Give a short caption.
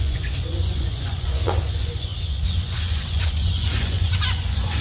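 Outdoor ambience: a steady low rumble with scattered light clicks and knocks, and now and then a faint animal call.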